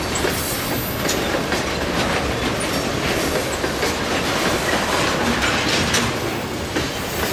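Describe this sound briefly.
Cars of a mixed freight train (tank cars, covered hoppers, autoracks) rolling steadily past close by: continuous rumble and clatter of steel wheels on the rails.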